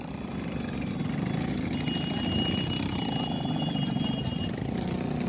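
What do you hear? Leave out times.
Motorcycle engine running steadily at low speed, a dense rumble throughout.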